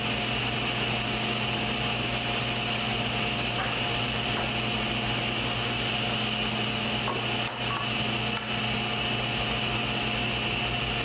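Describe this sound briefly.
Sliding table saw running steadily at speed, crosscutting drawer pieces to length.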